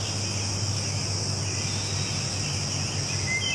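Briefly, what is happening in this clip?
Insects trilling in a steady, high-pitched chorus.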